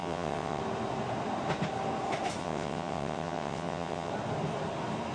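Blackpool Centenary tram 642 running along the track, a steady rolling rattle with a couple of sharp clicks from the rails about one and a half to two and a half seconds in. A steady whine holding one note sounds over it until about halfway.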